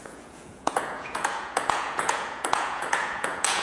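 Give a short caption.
Table tennis ball clicking off rackets and the table in fast rallies, with hard forehand smashes.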